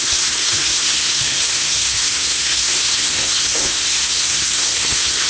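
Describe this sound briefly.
Poussin pieces and herb-marinated shrimp skewers frying in oil in two pans on a gas hob, a steady sizzle throughout.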